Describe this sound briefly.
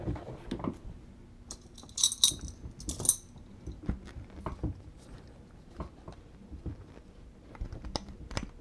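Small metal clicks and scrapes as an Ed Brown Maxi-well drop-in magwell housing is worked into the grooves of a 1911 pistol frame.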